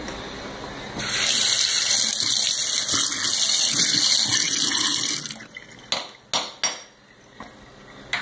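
Kitchen tap running into a stainless-steel sink for about four seconds, then shut off, followed by three sharp knocks in quick succession.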